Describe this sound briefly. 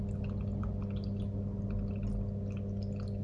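Small indoor water fountain running: a steady low pump hum with faint trickling and dripping water.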